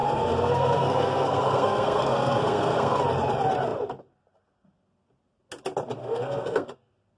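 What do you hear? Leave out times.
Singer electric sewing machine running a zigzag stitch.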